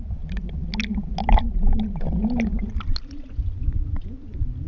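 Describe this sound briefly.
Muffled underwater sound picked up by a GoPro in its waterproof housing as it is dragged with a fishing magnet through a flooded stone well: repeated sharp knocks and scrapes against the stone walls and bottom over a low rumble of moving water.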